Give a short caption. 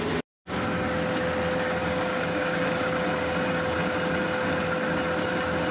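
Skid steer loader's diesel engine running steadily, heard from inside the operator's cab.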